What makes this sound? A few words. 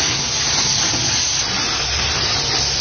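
spray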